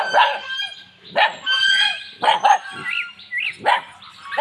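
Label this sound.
puppy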